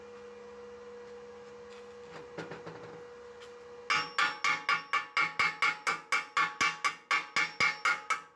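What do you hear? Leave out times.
A steady electrical hum with a few scattered knocks.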